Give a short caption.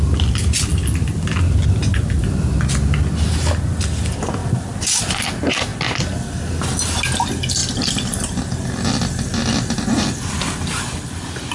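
Plastic makgeolli bottle handled with a cluster of sharp clicks and crackles.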